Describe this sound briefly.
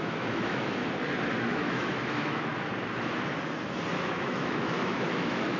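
Several motocross bikes racing, their engines revving hard and easing off so that the combined note keeps rising and falling.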